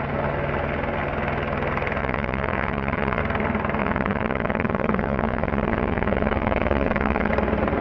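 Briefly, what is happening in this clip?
Helicopter flying by at a distance.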